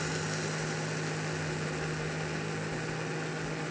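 Denpa high-power blender's motor running steadily at its first speed, grinding toasted sticky rice and dried chillies to a powder in its small 300 ml cup: an even, constant hum.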